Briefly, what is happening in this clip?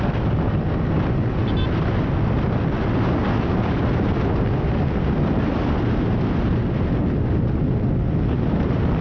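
Wind rushing over the helmet-mounted camera's microphone at road speed.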